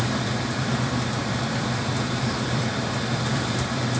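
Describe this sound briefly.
Steady low hum with an even faint hiss behind it, unchanging throughout, like a running fan or appliance.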